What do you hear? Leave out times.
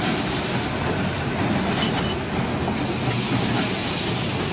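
Automatic toilet-roll bundling and packing machine running, a loud steady mechanical clatter that repeats in an even rhythm as its pushers and conveyors cycle.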